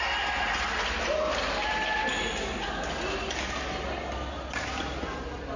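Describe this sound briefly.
Badminton rally: rackets striking a shuttlecock with sharp cracks.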